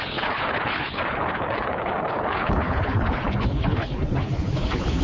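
Strong wind buffeting the microphone of a waterproofed action camera, a loud rough rush of noise, over surf washing against the jetty rocks. About two and a half seconds in, after a sharp click, the wind rumble grows heavier and harsher.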